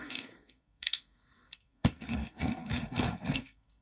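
Ratcheting plastic joints of a transforming dinosaur robot toy clicking as it is folded into vehicle mode: a couple of separate clicks, then a quick run of clicks about halfway through.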